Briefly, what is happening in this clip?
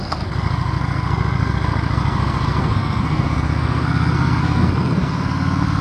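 Honda Shadow 750's V-twin engine running while riding.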